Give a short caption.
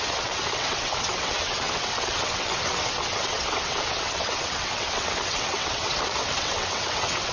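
Steady rain falling, a continuous even hiss with many small drops ticking through it.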